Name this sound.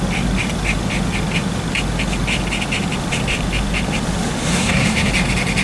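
drawing tool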